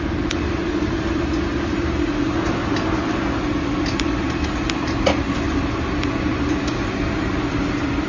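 Steady low mechanical hum, like room background from a running appliance, with a few faint clicks, one about half a second in and another near the middle.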